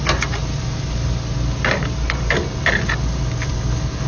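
Metal grill tongs clicking and scraping on a charcoal grill's grate while pork chops are turned: scattered sharp clicks, several in quick succession around the middle, over a steady low hum.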